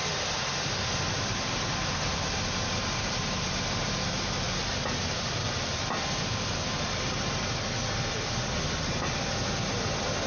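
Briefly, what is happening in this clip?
Excavator-mounted vibroflot rig running steadily while building a stone column.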